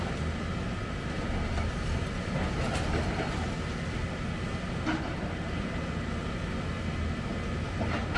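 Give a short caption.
Heavy excavator running steadily under load.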